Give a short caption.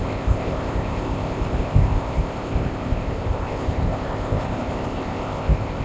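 Steady rushing of a fast, swollen river in flood.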